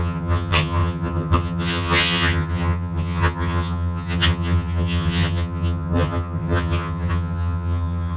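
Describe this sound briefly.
Packaging being opened and handled.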